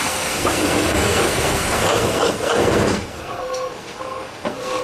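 Compressed air hissing inside a Hokuso 7300 series electric train car at a station stop, with several loud clunks, cutting off about three seconds in. Quieter after that, with a few brief faint tones.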